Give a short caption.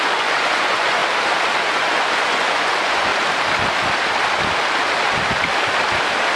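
A dense mass of magur catfish thrashing and splashing at the surface of a crowded pond as they feed: a loud, steady hiss of churning water.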